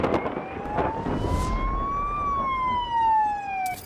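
A loud siren-like wailing tone that rises slowly and then falls, over a noisy wash that starts with a sudden crash, cutting off abruptly at the end.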